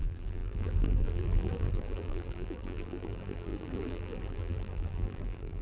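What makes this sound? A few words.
wind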